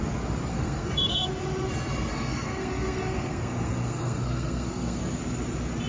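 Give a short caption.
Diesel tractor engines running as a line of tractors drives past on a wet road.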